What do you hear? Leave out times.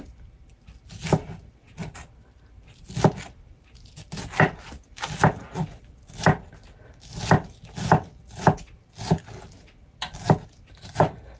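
Chef's knife dicing a red bell pepper on a wooden cutting board.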